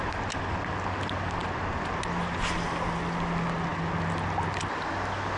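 Steady rush of river water with a low steady hum under it and a few sharp small clicks and taps scattered through.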